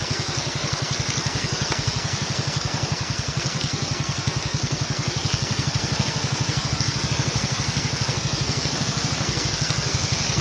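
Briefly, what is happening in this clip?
Vehicle engine running steadily with an even, rapid low pulse while moving through floodwater, over a constant rushing noise of water and wind.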